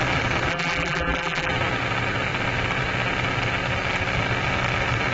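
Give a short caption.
Light biplane's piston engine running steadily in flight, with wind rushing past the open cockpit. The level holds even throughout, with no change in power.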